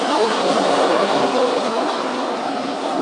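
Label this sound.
ocean waves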